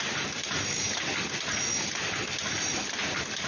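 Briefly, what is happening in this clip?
Automatic vertical pouch packing machine for snacks running: a dense, steady mechanical clatter.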